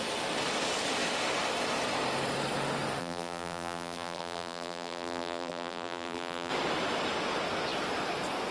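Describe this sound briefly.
Ocean waves washing onto a shore.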